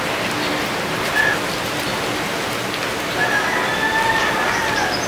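Paper-and-foil butter wrapper crinkling as it is peeled open, over a steady rain-like hiss. A faint wavering high tone runs from about three and a half to five seconds in.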